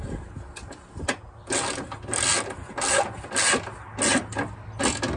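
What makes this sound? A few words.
ratchet wrench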